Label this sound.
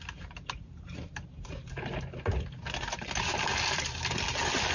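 paper wrapper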